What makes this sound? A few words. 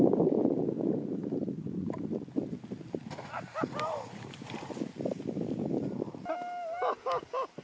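rushing noise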